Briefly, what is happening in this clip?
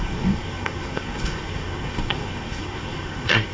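A cat licking and grooming fur right beside the microphone: scattered soft clicks.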